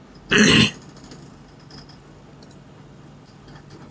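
A man clears his throat once, briefly, about half a second in, followed by a few faint computer-keyboard clicks.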